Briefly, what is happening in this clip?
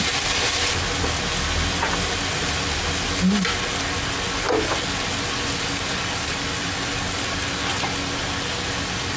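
Korean beef striploin steaks sizzling steadily on an electric grill pan, with a few sharp clicks.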